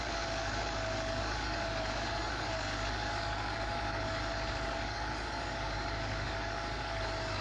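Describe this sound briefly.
Massey Ferguson 385 tractor's diesel engine running steadily under load while pulling a tillage implement through the soil, with a constant whining tone, slowly fading as the tractor draws away.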